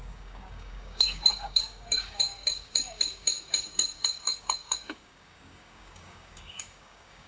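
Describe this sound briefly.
A hand tool working metal at the side of a bare diesel engine block.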